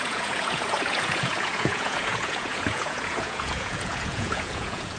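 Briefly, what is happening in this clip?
A small woodland stream running, with footsteps on dry leaf litter.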